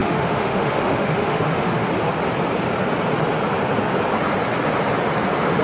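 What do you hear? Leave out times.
Fast mountain stream rushing over rocks in small rapids, a steady, even wash of water noise.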